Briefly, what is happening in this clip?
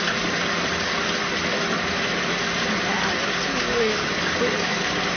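Aquaponics system running: a steady rush of moving water over a low electric pump hum.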